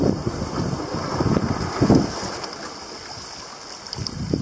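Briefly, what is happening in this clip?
Wind gusting over the microphone above the wash of water around a fibreglass mokoro being poled through a reed channel.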